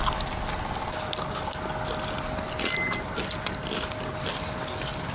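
Scattered crisp clicks and rustles of popcorn being scooped by hand from a cast-iron pot-lid pan, loudest just after the start and again about two and a half seconds in, over a steady low background noise with a faint hum.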